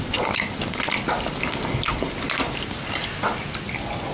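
Close-up chewing of kozinaki, a crunchy seed-and-nut brittle, with a series of sharp crunches over the first two seconds or so, then quieter chewing.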